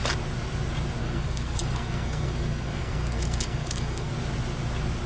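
A few light clicks and rattles of small RC crawler chassis parts handled and fitted together in the fingers, with a short cluster of clicks about three and a half seconds in, over a steady low hum.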